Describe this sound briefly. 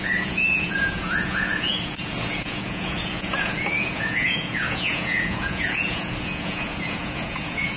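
Small birds chirping over and over in short rising and falling notes, over a steady low hum. A few sharp clicks.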